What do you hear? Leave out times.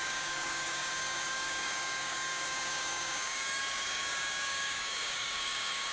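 Parkside PSTK 800 C3 800 W jigsaw running loud and cutting through wood, with a steady high motor whine over the rasp of the blade.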